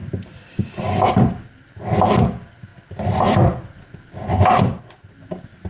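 Kitchen knife slicing through a raw carrot on a wooden cutting board: four slow, deliberate cuts about a second apart, each cutting through and ending on the board.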